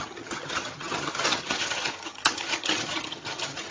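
Rapid, dense clicking and rustling of things being handled close to the microphone.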